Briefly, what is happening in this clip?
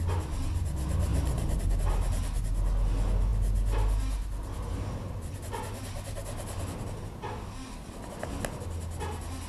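Black colouring pencil shading on paper: repeated short strokes of the pencil rubbing back and forth across the sheet, over a steady low hum.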